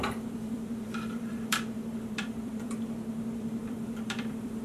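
A handful of light, irregular clicks and taps from small hand tools and wire being handled on a workbench, over a steady electrical hum.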